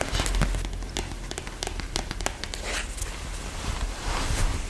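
Soft Liu Jo pashmina stole being scrunched and rubbed close to the microphone: fabric rustling with many small irregular crackles.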